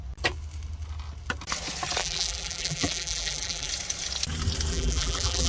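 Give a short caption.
A kitchen knife chopping vegetables on a wooden cutting board in irregular taps.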